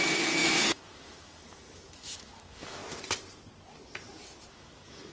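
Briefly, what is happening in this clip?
Drill press boring a hole for a dowel in a hardwood block.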